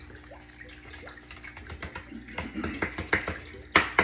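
Paper crinkling as a sheet is curled into a funnel to pour loose glitter back into its jar: faint at first, then a quick run of small crackles and taps over the last couple of seconds, the sharpest one at the end.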